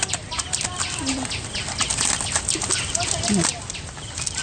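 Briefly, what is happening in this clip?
Live fish flapping and slapping against grass and the mesh of a cast net as they are pulled free by hand, with the net rustling: a busy run of short, irregular slaps and crackles.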